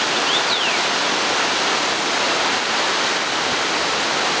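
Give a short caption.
A tall waterfall rushing steadily, a dense unbroken roar of falling water.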